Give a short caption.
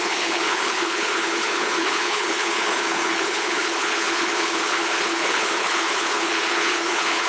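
Sawmill log-processing machinery running while a log feeds through a saw.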